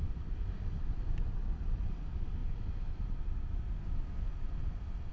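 Steady wind and road rush, mostly a low rumble, heard through a lavalier mic inside a closed-visor motorcycle helmet while riding a KTM 390 Adventure.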